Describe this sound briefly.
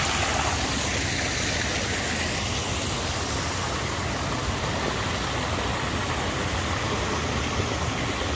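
Steady splashing of water from the Fontaine des Éléphants pouring into its stone basin.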